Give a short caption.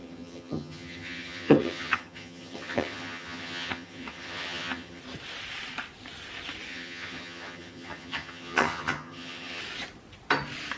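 Flat, bendable gap dust cleaner with a microfiber sleeve dragged back and forth across a hard floor under wire shelving.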